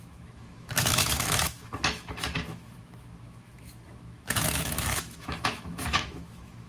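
A deck of tarot cards being shuffled by hand: two longer bursts of shuffling, about a second in and about four seconds in, each followed by a few short flicks of the cards.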